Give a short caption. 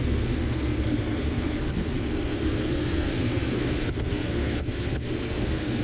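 Combine harvester running steadily while cutting corn, heard from inside the cab: a dense, even drone of engine and threshing.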